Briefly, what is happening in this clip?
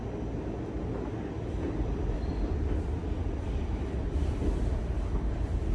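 New York City subway train running along the track, heard from inside the car: a steady rumble of wheels on rail with a few faint clicks.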